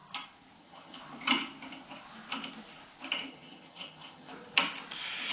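A handful of faint, irregular clicks and light scrapes of a thin oil-control ring rail being worked around the bottom ring groove of an aluminium piston held in a vise.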